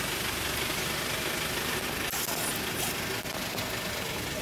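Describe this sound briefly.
A steady low mechanical hum with a few faint clicks scattered through it.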